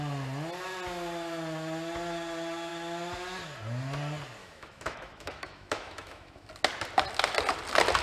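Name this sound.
chainsaw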